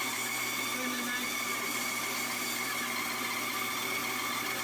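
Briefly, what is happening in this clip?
A 1 HP benchtop band saw running with a steady whine as its blade rips a round wooden branch lengthwise.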